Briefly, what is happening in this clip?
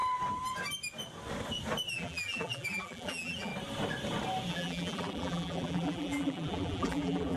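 LMS 'Jinty' 0-6-0 tank engine 47406 and its coaches rolling slowly past at close range, the wheels clattering over the rail joints with a steady rumble and a few brief high squealing tones.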